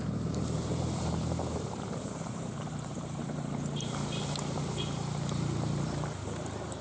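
An engine running steadily, a low hum that shifts slightly about one and a half seconds in and fades away about six seconds in.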